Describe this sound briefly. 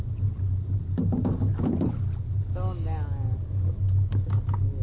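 Boat motor running steadily at low speed.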